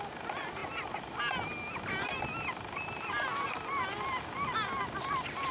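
A flock of waterbirds giving many short, overlapping honking calls, with a few sharp clicks, the loudest about two seconds in.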